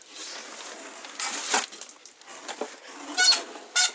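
Hands handling and unpacking a small glass vivarium: soft rustling and a knock, then two short high squeaks, one about three and a half seconds in and one near the end.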